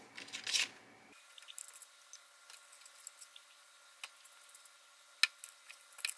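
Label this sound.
paper rustling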